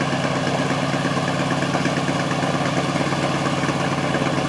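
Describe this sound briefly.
De Havilland Canada DHC-3 Otter floatplane's engine running steadily at low power while the plane taxis on the water after landing.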